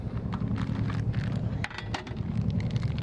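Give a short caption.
Crinkling of a plastic bag of lip-balm-soaked cotton tinder and light clicks of a small metal tin being handled.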